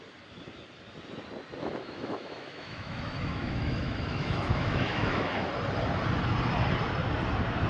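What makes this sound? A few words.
jet engine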